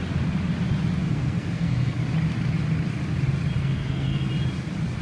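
Steady low rumble of city road traffic, with a faint high-pitched tone for about a second around three and a half seconds in.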